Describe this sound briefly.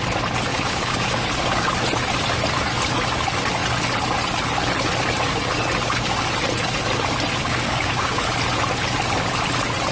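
Steady noise of running, trickling water with fine crackles, over a faint steady low hum.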